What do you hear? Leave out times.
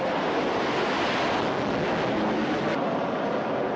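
Jet noise from a Vought F-8 Crusader at full power on the carrier's catapult, a loud steady rush.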